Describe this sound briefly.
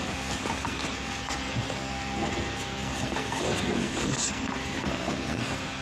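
Plastic radiator fan shroud knocking and scraping against the radiator's top tank as it is lowered and settled into place, in a series of irregular clicks and knocks.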